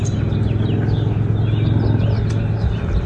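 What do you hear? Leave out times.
Small birds chirping and singing over a low, steady outdoor rumble.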